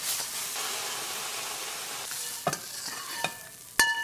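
Crabs sizzling and being stirred in a hot wok, the sizzle dying down after about two seconds. A few scrapes follow, then near the end a metal ladle strikes the wok with a sharp ringing clang, the loudest sound.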